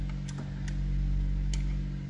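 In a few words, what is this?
radio housing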